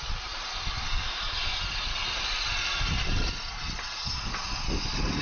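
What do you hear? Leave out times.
Small steam saddle-tank locomotive and its brake van rolling slowly past at close range: steam hiss over a low rumble.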